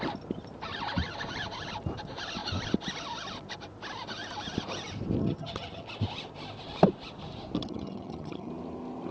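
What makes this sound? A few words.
fishing reel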